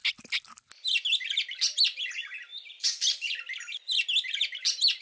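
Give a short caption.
A yellow (lutino) Indian ring-necked parakeet chattering in a fast run of high, repeated chirps and squawks.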